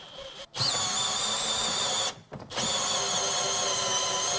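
Cordless drill running on low speed, driving the cutter of an EasyFit isolator into a live water pipe: a steady whine. It starts under a second in, stops briefly about halfway, then runs on.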